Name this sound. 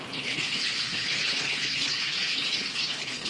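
running water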